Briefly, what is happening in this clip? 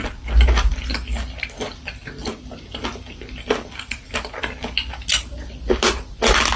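Close-miked eating of spicy seafood ramyeon.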